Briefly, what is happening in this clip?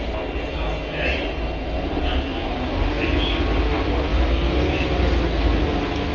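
Volvo B8RLE single-deck bus heard from inside the cabin while driving: its 7.7-litre six-cylinder diesel and drivetrain give a steady low rumble, with whines that rise and fall as the bus speeds up and slows.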